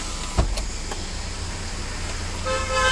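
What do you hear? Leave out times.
Power window motors of a 2013 Kia running the glass up and down several times.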